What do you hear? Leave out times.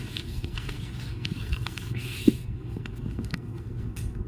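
Paper workbook pages being turned and handled: rustling with light taps.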